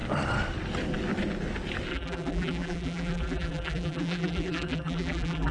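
Mountain bike riding over a rough dirt trail: tyres rumbling over the ground with many small clicks and crackles from the trail and bike, and a louder clatter about half a second in.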